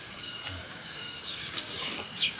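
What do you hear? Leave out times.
A bird calling.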